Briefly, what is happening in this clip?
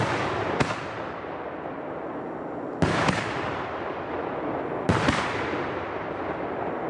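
Fireworks going off in quick succession.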